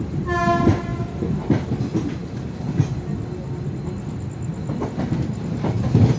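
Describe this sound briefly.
Indian Railways express passenger coach running on the approach to a station: a steady rumble with wheel clicks over rail joints.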